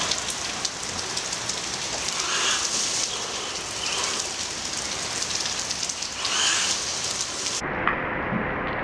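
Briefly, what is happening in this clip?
Heavy rain falling on wet asphalt.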